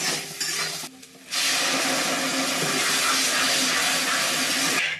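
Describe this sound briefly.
Food frying in hot oil in a black wok on a gas stove.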